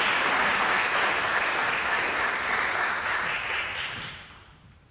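Audience applauding, fading away about four and a half seconds in.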